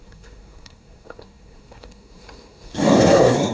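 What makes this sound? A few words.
egg cracking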